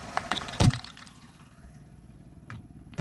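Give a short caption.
A car's tyre rolling slowly onto small objects and crushing them, over the low running of the car's engine, in several short takes. Sharp cracks and crunches come as things break under the tyre.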